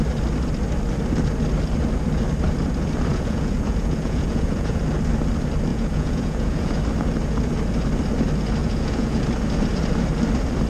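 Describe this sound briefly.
Rain falling on a stationary car's roof and windshield, heard from inside the cabin as a steady hiss over a low rumble, with a few sharper taps now and then.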